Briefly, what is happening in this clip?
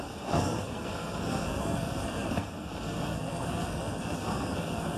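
City bus driving along a street, heard from inside the cabin: steady engine and road noise.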